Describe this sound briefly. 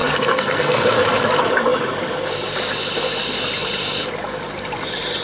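Scuba diver breathing underwater through a regulator.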